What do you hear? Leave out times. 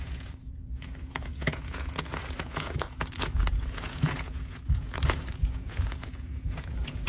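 Blocks of pearly gym chalk crushed and crumbled by hand: a dense run of irregular sharp crunches and crackles as the soft chalk breaks.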